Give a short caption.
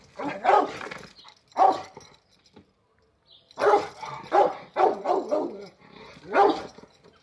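Rottweiler barking repeatedly: a few spaced barks.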